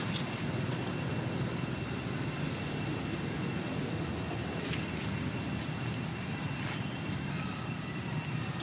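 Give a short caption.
Outdoor ambience: a steady low rumble with two faint, steady high-pitched tones.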